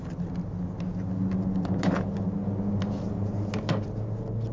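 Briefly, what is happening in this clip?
Banknotes being pulled from a small purse and counted by hand.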